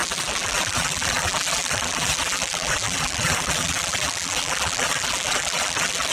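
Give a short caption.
Large multi-jet fountain splashing into its basin.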